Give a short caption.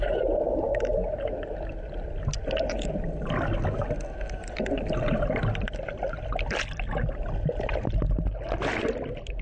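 Muffled water sound heard through an underwater camera housing: water gurgling and sloshing around the camera, with scattered sharp clicks and knocks.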